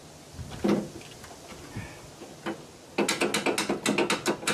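Socket ratchet wrench clicking rapidly, about nine clicks a second, from about three seconds in, as a bolt is backed out. A single knock comes about a second in.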